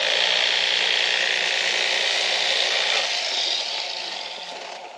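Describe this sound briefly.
Battery electric fillet knife running with its blades sawing through crappie while filleting.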